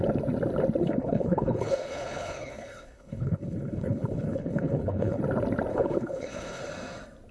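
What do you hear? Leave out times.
Scuba regulator breathing underwater: a short hissing inhale through the demand valve.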